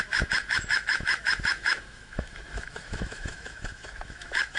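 Airsoft M4 rifle firing a rapid string of shots, about seven a second, that stops about two seconds in; after a pause a second string begins near the end.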